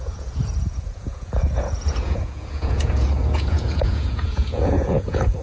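Low rumble of wind and handling on a phone microphone, with scattered clicks and light footsteps on pavement as the person filming walks.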